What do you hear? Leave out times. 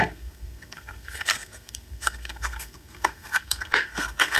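Stiff clear plastic blister pack being handled and cut open with scissors.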